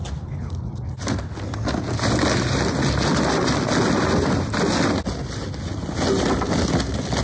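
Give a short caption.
Charcoal briquettes poured from a bag onto a steel park grill.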